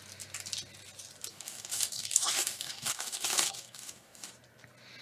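Foil wrapper of a Topps Holiday baseball card pack crinkling and tearing open by hand, a run of sharp crackles that is loudest about two to three and a half seconds in.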